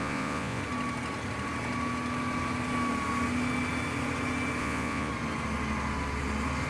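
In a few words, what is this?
wheel loader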